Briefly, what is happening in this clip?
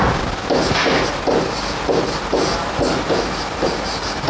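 Chalk scratching on a blackboard while a line of words is handwritten.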